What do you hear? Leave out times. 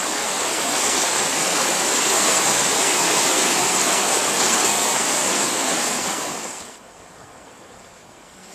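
Water lapping and sloshing around a kayak on open water.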